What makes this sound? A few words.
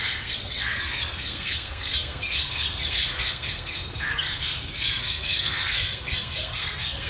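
birds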